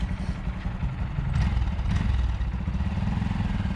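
2019 Honda Monkey 125's air-cooled single-cylinder four-stroke engine idling with a steady low pulse. About one and a half seconds in there are two clicks and the engine gets a little louder.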